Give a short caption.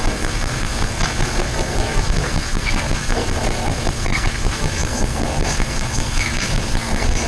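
Bush ambience at a waterhole.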